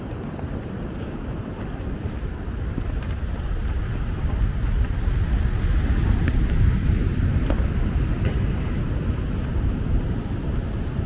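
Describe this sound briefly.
Crickets chirping steadily in a chorus of high, pulsing trills, over a steady low background rumble.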